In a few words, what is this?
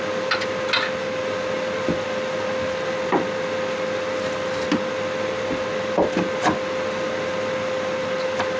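welder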